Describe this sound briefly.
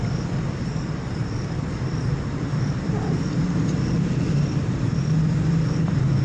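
Crickets chirping in an even, repeating pulse, over a steady low hum.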